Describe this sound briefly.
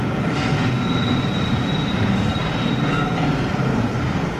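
British Rail Class 47 diesel locomotive, its Sulzer twelve-cylinder engine running steadily as it hauls coaches past.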